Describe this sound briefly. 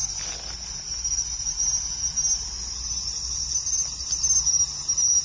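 Crickets calling in the grass, pine crickets (Xenogryllus marmoratus) among them.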